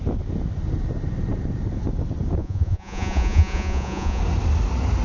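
Wind buffeting the microphone, a loud low rumble. About three seconds in it breaks off and gives way to a louder, brighter noise.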